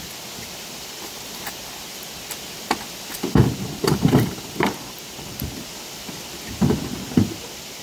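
Dull knocks and thumps of gear being set into a Wenonah kevlar canoe: the loudest about three and a half seconds in, a few more over the next second, and two more near the end.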